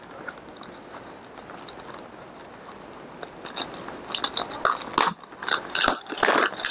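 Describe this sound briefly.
Clear plastic shrink-wrap crinkling and tearing as it is peeled off a cardboard box, in irregular crackling bursts.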